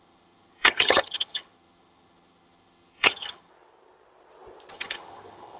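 European robin striking at the bird-table camera: a quick run of sharp taps about half a second in, a single sharp tap in the middle, and another short run of taps near the end mixed with brief high thin notes.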